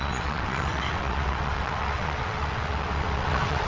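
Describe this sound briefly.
Steady low outdoor rumble of background noise.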